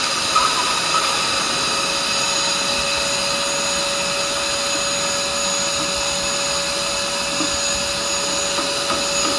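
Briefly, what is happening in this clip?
Kärcher WD1 wet and dry vacuum cleaner switched on.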